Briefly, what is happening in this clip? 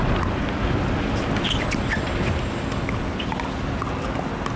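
Pickleball rally.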